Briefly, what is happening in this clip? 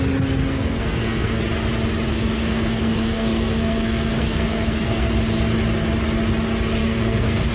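Workshop machinery running steadily with a constant hum.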